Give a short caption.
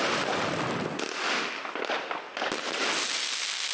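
Evolution Fireworks 'Skyline on Fire' firework battery firing in quick succession: a near-continuous run of launch thumps, bangs and dense crackling from the bursting stars.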